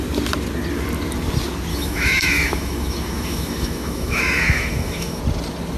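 A crow cawing: three short harsh caws, roughly two seconds apart, with a sharp click landing on the first caw.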